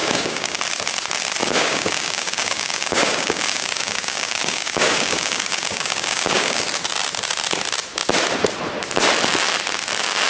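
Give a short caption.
Pyro Group Europe 'Cake E' 34-shot firework battery (cake) firing.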